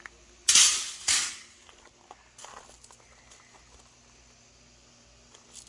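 An offset smoker's wire-mesh metal cooking grate set down on gravel: two loud clattering hits a little after half a second in, then only faint small clicks.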